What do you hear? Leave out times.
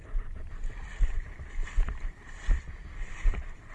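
Shallow seawater sloshing and splashing around a wading angler's legs, with irregular wind rumble on the microphone.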